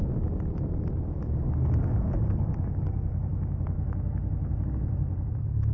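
Motorcycle riding, heard through a bike-mounted camera: engine running under a rush of wind, with scattered sharp ticks. Near the end the engine settles into a steadier, slightly louder low note as the bike slows and pulls off the road onto gravel.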